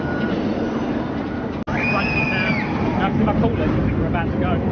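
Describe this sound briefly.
Steady rumble of a roller coaster running on its track.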